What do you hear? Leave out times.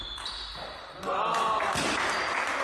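Table tennis rallies: the plastic ball clicks sharply off the bats and the table in quick runs, and shoes give short high squeaks on the wooden hall floor.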